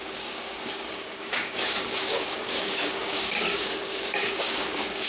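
Metal skimmer scraping and patting over rice in a kazan to level it, giving scattered short scrapes and taps of metal on rice and pot, over a faint steady hum.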